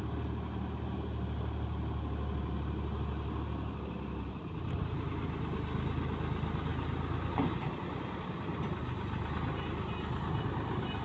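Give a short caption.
Tractor diesel engine pulling a trolley heavily loaded with sugarcane, a steady low engine hum that grows louder as the tractor draws near.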